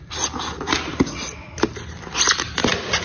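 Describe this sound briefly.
Screwdriver prying a hole-saw-cut plug out of rigid foam board.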